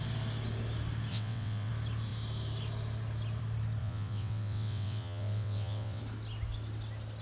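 Outdoor ambience: a steady low hum with small birds chirping here and there, and a single sharp click about a second in.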